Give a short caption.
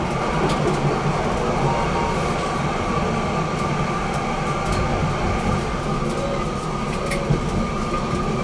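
BN GTL8 articulated tram running along its track: a steady rumble with a thin steady whine above it and scattered light clicks.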